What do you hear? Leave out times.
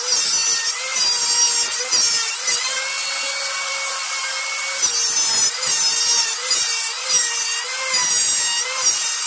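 Plunge router on a circle-cutting trammel cutting a circular hole through plywood: a steady high motor whine whose pitch wavers as the bit bites.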